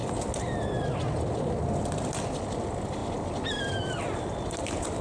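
Steady low outdoor rumble with a few sharp slaps, from wood pigeons striking each other with their wings as they fight, and three short falling bird calls.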